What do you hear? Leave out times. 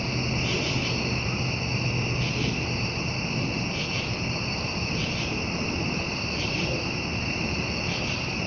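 Crickets chirping.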